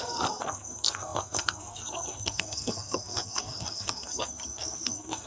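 Close-miked chewing of a big hand-fed mouthful of rice and curry, with many wet smacks and clicks of the mouth. A faint, high, rapidly pulsing chirp runs steadily underneath.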